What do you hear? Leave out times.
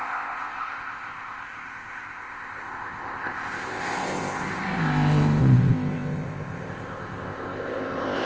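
Jet airliner with rear-mounted engines on the runway, its engine noise swelling and fading several times.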